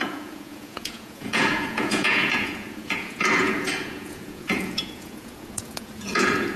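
Sharp metal clinks and knocks, each ringing briefly, as a metal mounting bracket and its fasteners are handled and fitted against the air bike's metal front post. About seven separate knocks, unevenly spaced, with a louder one near the end.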